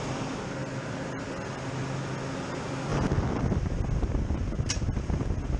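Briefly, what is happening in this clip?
Walk-in freezer evaporator fan with an AC motor running, a steady hum.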